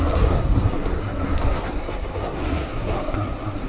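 Yamaha FZ-S V3's single-cylinder engine running steadily as the motorcycle rides along a gravel mountain track, with a heavy low rumble throughout.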